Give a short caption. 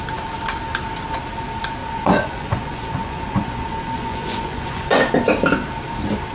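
Soap-making utensils and containers knocking and clinking on a worktable as they are handled and set down.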